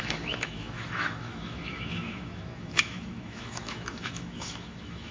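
Scattered sharp snaps and clicks with rustling of plant leaves, the loudest snap about three seconds in: okra pods being harvested from the plants.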